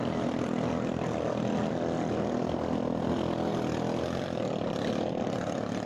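Engines of racing ketinting longtail boats running flat out, a steady buzzing drone.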